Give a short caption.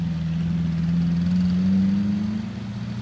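Lamborghini Aventador Roadster's V12 engine idling and revved up several times, its pitch climbing and falling with each rev.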